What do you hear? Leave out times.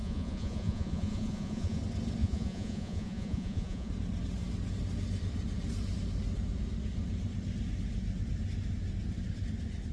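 Norfolk Southern freight train passing close by.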